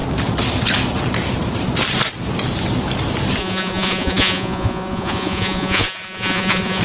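A 30-foot chain whip being swung and striking: two sharp, loud cracks, about one and a half seconds in and again about five and a half seconds in, with fainter snaps between.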